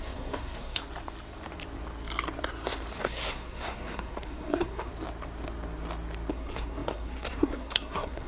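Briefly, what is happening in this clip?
Close-miked eating sounds: wet chewing and lip smacking of chicken and rice in gravy.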